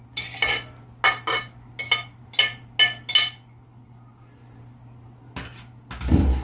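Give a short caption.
A chef's knife tapping and scraping on a ceramic plate as chopped vegetables are pushed off it into a glass bowl.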